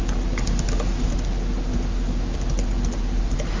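Typing on a computer keyboard: light key clicks in two short runs, with a pause in the middle.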